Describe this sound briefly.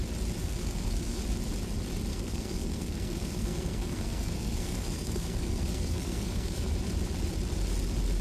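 Heavy rain shower hitting a car's windshield and roof, heard from inside the cabin over the steady low rumble of the car on the highway.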